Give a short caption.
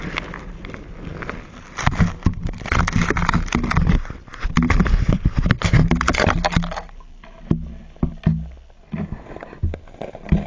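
Handling noise of a pole-mounted camera being pushed down through a hole in the ice.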